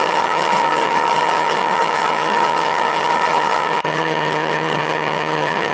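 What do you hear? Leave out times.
Spray gun spraying a finish onto wood: a few short spurts first.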